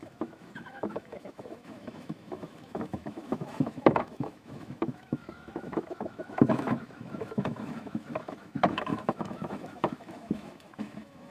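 Sheep feeding at a trough of leucaena branches: irregular clicks, knocks and rustling as they chew, pull at the leafy stems and bump the trough.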